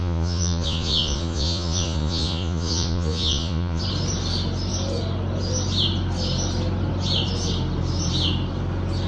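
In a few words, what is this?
tractor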